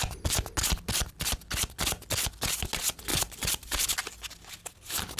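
Playing cards being shuffled and handled: a quick, irregular run of sharp card snaps and riffles, ending abruptly.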